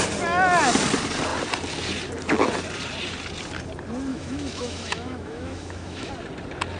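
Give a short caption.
Spectators' voices at a ski race.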